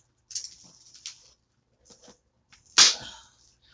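Plastic paint palette and packaging being handled: a few short rustles and crinkles, then one loud sharp snap about three seconds in.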